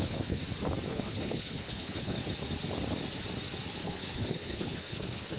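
Vertical boring mill taking a finishing cut in a steel bearing-housing bore: the machine runs steadily while the boring tool cuts with a continuous, irregular crackle over a steady hiss.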